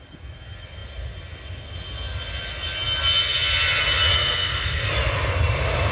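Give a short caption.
Airliner taking off at full power.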